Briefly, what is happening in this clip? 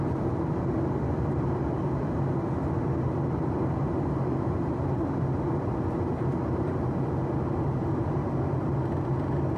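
Steady cabin noise inside a Boeing 737 MAX 8 airliner on descent: the low drone of its CFM LEAP-1B turbofan engines mixed with the rush of air past the fuselage.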